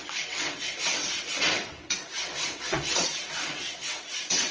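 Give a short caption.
Metal turner scraping and knocking against an aluminium wok while shrimp are stir-fried.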